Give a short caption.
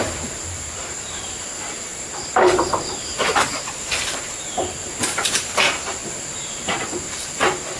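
Hammer striking wood: a few scattered knocks.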